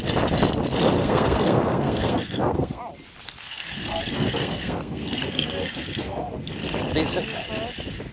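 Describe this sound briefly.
Wind gusting across the microphone.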